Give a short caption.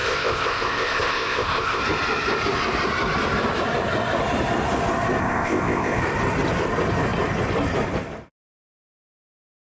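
A steam locomotive.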